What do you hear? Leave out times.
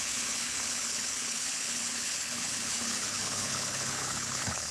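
Power drill boring through a Chevrolet truck's plastic steering column cover into the metal ignition lock housing, to reach the lock bar that keeps the ignition cylinder from turning.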